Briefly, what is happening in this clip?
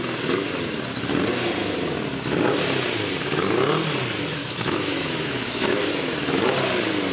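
1992 Suzuki Katana 600's four-cylinder engine, running again on rebuilt carburettors, revving up and down over and over.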